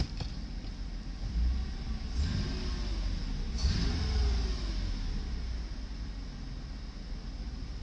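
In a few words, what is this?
car engine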